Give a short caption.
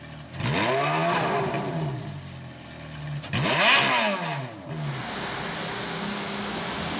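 Supercar engines revving hard.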